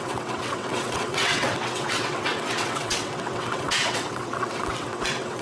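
A few scattered knocks and clicks, the loudest a sharp one about three and a half seconds in, over a faint steady hum.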